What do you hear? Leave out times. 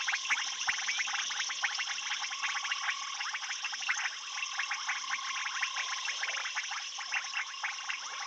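Steady night chorus of frogs and insects: a dense mass of fast clicking calls over a continuous high trill, with a lower note repeating throughout.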